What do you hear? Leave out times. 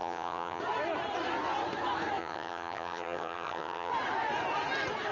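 A crowd of many people shouting and calling out over each other at once, a dense, continuous tangle of voices.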